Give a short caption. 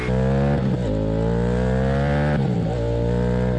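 Ducati Multistrada V4S's 1158 cc V4 engine breathing through a full Akrapovic exhaust system, accelerating hard through the gears: the revs climb in several pulls, each cut short by a gear change.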